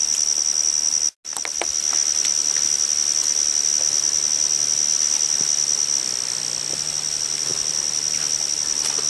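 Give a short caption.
Insects singing: one steady, high-pitched trill.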